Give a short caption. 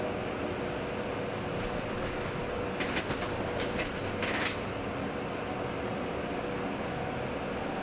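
Cabin noise inside a KAMAZ-6282 electric bus on the move.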